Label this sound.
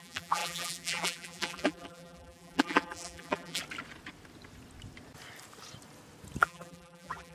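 water splash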